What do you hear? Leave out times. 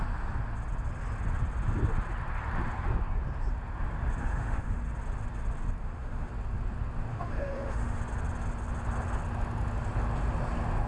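Steady low outdoor rumble with a faint steady hum underneath, with no clear single event standing out.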